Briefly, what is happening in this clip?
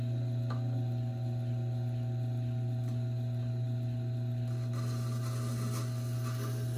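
Tormek T4 wet sharpener running with a steady motor hum.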